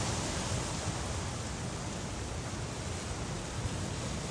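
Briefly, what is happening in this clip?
Ocean surf breaking at the foot of a high sea cliff: a steady rushing that swells several times as waves come in, with wind buffeting the microphone.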